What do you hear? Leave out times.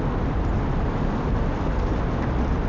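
Steady outdoor background rumble of distant city traffic, with no single sound standing out.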